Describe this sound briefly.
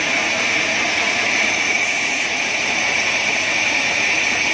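Sawmill band saw ripping lengthwise through a squared acacia timber fed on a carriage: a steady high whine over a continuous hiss.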